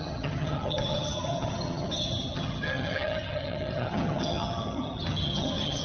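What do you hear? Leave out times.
A basketball bouncing on a hardwood gym floor during play, with players' voices calling out, echoing in a large sports hall.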